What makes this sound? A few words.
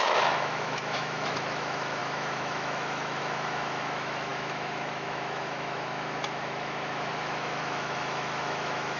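shotgun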